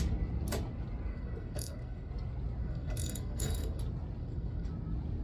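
Small metal hardware clinking against a fabricated metal plate as bolts are test-fitted to it: about five separate sharp metallic clicks and clinks, spaced irregularly.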